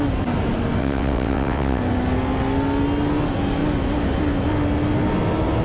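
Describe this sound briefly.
Kawasaki Z900's inline-four engine pulling under acceleration while riding, its note climbing slowly and holding high over a loud rushing noise.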